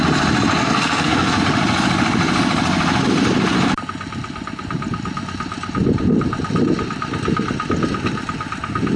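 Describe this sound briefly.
Kubota RT120 single-cylinder diesel engine on a walk-behind two-wheel tractor running steadily under load as it pulls a straw rake through rice stubble.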